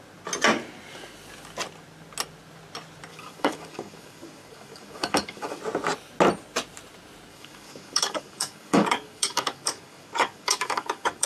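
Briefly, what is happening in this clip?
Metal clinks, knocks and clatter of a steel bearing puller and engine parts being handled and set up on a two-stroke moped crankcase on a wooden workbench. The sharp knocks come irregularly.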